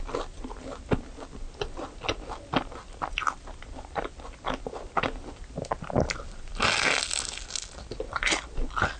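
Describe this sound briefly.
A person biting into and chewing crisp croissant waffles (croffles): dense crackly chewing with a handful of louder crunching bites spread through.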